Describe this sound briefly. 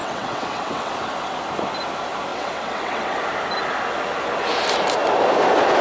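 Diesel locomotive leading a freight train approaching.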